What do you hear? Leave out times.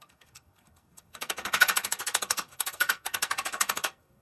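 Ball-peen hammer tapping quickly on the thin pressed-steel chassis plate of a 1930s Kingsbury wind-up toy car, held against a bench vise to work a bent tab.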